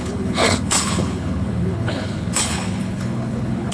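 Drill rifles being handled in exhibition rifle drill: two sharp slaps or clacks of the rifles in the cadets' hands, about a second and a half apart, each with a brief hiss just before it, and a lighter click near the end.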